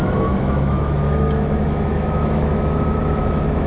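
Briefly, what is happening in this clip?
Diesel railcar heard from inside the cabin as it pulls away from a station.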